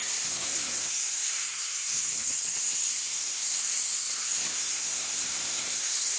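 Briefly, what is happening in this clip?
A few faint ticks.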